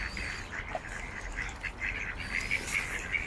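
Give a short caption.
A flock of mallard ducks quacking over and over in a busy chorus.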